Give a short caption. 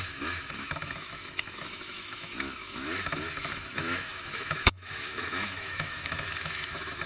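Honda CR250 two-stroke motocross engine revving up and falling back again and again as the bike is ridden over the course, with wind noise on the helmet-camera microphone.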